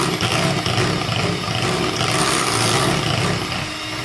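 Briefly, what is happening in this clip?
Electric hand mixer running steadily.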